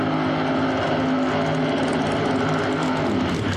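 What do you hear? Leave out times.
Pro Nitrous doorslammer drag cars' big-block V8s held at high revs through burnouts.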